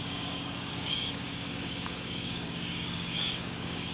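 Steady low mechanical hum with a faint high hiss, and short high chirps recurring every second or two.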